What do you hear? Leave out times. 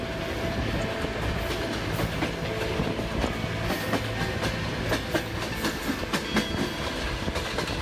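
Passenger train running, heard from an open carriage window: the steady rush of the moving train with the wheels clattering over rail joints and points in frequent irregular clicks.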